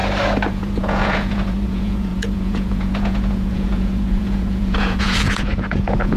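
Handling noise as the camera is moved about: soft rustling and scraping over a steady low hum, with two sharp clicks near the end.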